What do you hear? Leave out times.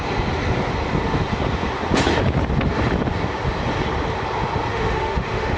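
Passenger train running along the track, heard from an open coach door.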